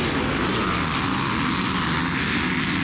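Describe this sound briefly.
Dirt bikes running together at a motocross starting gate, their engines revving up and down while waiting for the gate to drop.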